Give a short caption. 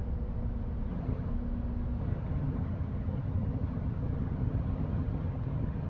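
Mercedes Actros truck, weighing about 20 tonnes, driving at a steady pace: a constant low engine and road rumble, with a faint hum that comes and goes.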